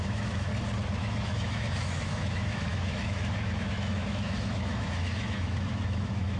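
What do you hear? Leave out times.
Norfolk Southern eastbound intermodal freight train passing, with a loud, steady low diesel drone throughout.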